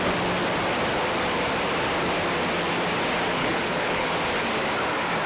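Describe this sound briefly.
Onboard-camera audio from an RC model aeroplane in flight: loud rushing wind and propeller noise over the motor's steady hum.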